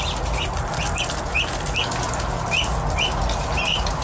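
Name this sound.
duckling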